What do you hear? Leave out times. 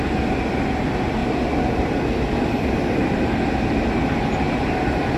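Train running through the station.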